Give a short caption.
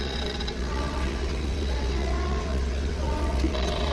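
Store background ambience: a steady low hum under faint distant voices.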